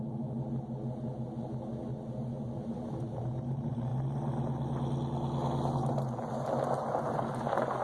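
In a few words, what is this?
truck exhaust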